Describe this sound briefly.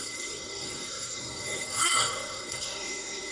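Steady low electrical mains hum with faint handling noises as bare wire strands are twisted together.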